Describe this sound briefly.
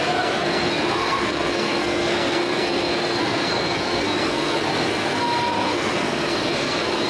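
Ammonia refrigeration plant machinery running: a steady, unbroken rushing drone with a thin high whine held over it.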